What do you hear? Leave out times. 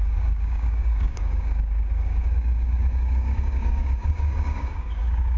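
Onboard sound of a go-kart at racing speed: a heavy low rumble of wind buffeting the camera microphone, with a faint whine from the kart that rises and falls in pitch with speed through the corners.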